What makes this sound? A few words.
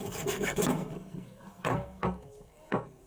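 hacksaw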